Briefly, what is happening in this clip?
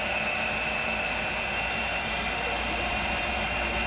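Ignition test rig's drive motor spinning up to about 3,500 rpm.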